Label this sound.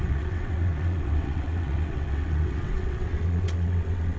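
machine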